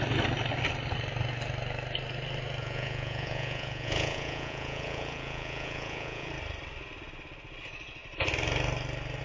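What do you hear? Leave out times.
The Honda GX160 single-cylinder engine of a home-built hydrostatic snow plow running steadily while it works.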